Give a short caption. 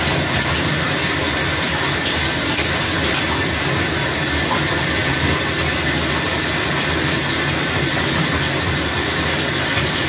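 Bathtub tap running steadily, water pouring into the tub as it fills.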